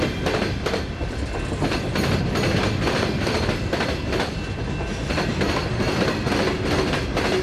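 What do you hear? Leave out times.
Empty coal hopper cars of a long freight train rolling past close by, their wheels clacking steadily over the rail joints.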